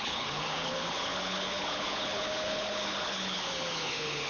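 B-29 landing gear retracting under power: the gear-retraction motor runs with a steady whine that rises and then sags slowly in pitch as the gear swings up into the wheel well. It starts suddenly and is loud.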